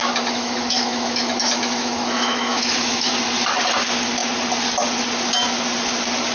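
Diced onions sizzling in melting butter in a stainless steel skillet while a spatula stirs them, scraping and tapping the pan in irregular clicks. The onions are being sautéed down to soften. The stirring gets busier about three and a half seconds in and again near the end.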